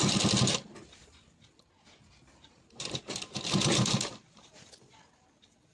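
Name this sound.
sewing machine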